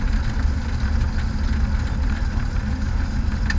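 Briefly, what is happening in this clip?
Cessna 182's piston engine running at low power as the plane rolls out and taxis after landing, heard from inside the cabin as a steady low drone.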